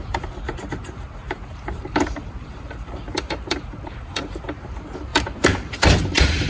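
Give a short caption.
Plastic parts of a Hyundai Palisade side mirror being handled and pressed together: scattered clicks, taps and knocks that come in several clusters.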